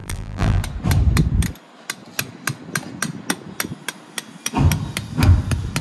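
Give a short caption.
Steel U-shaped landscape pins being hammered through a weed-control sheet into the ground.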